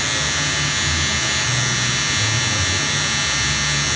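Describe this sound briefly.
Electric hair clippers running steadily with an even buzz while cutting short hair along the side and back of the head.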